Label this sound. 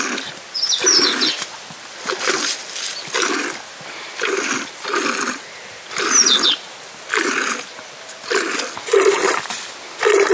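crunching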